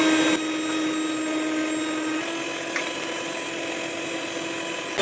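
Electric stand mixer running steadily, its motor whining as the twin beaters whip cream. The whine drops quieter about half a second in and comes back up near the end, with a light click about three seconds in.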